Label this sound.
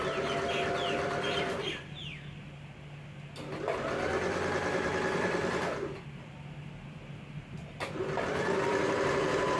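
sewing machine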